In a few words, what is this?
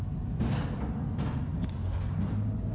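siren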